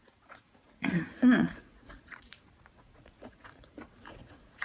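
Close-miked chewing of grilled jerk chicken eaten by hand: a louder bite about a second in, then small wet mouth clicks and smacks as the meat is chewed.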